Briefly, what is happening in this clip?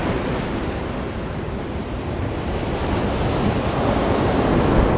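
Sea surf breaking and washing up a sand-and-pebble beach.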